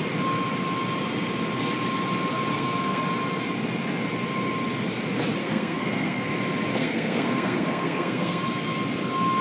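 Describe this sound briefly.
Automatic tunnel car wash machinery running: a steady wash of water spray and cloth brush strips over a car, with a constant machine hum.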